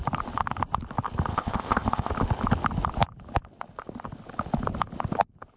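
Heavy rain: a dense, irregular patter of drops striking close by on plastic rain ponchos and the lake surface. The patter thins out about two and a half seconds in and nearly drops away just before the end.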